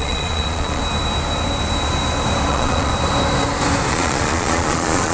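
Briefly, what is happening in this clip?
Express train hauled by an Indian Railways electric locomotive rolling past at close range along a platform: a steady rumble of wheels and motors.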